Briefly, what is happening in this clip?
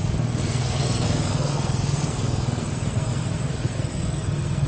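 Outdoor background: a steady low rumble with faint distant voices.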